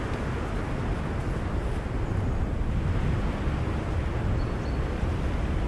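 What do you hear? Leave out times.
Steady wind noise: wind rushing through the bare trees and buffeting the microphone.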